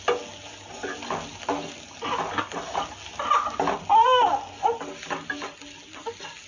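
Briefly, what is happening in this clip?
Wooden spatula stirring and scraping bitter gourd pieces and fried onions around a nonstick pan in uneven strokes, with a light sizzle of oil underneath.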